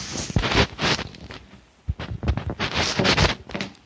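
Handling noise: rustling and scraping with a sharp knock about half a second in, and a second stretch of rustling around three seconds in.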